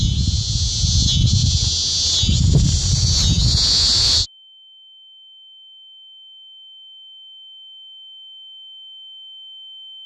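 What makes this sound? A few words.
insect chirring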